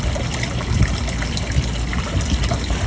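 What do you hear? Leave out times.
Cooling water from boats' marine air-conditioning discharge outlets pouring from the hull and splashing into the water below, in a run of short clips.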